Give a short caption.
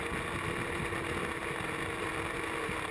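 Parallax ELEV-8 quadcopter's brushless motors and propellers whining steadily in flight, heard close up from a camera on its frame.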